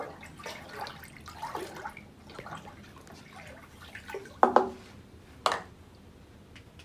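Small trickles and drips of liquid as milk is poured from a small cup into a glass tank of water, followed by two sharp knocks about a second apart.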